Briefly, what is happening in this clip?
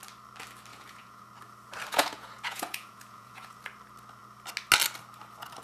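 Fingers opening and handling a small paperboard cookie box: scattered taps, scrapes and rustles of cardboard.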